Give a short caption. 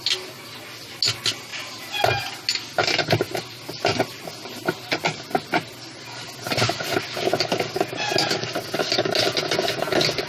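Plastic clicking and rattling from a twin-tub washing machine's pulsator as it is worked by hand in the wash tub. A few separate knocks come first.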